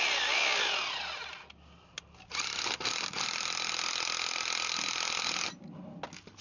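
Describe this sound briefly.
Bosch Bulldog rotary hammer drilling into a concrete wall.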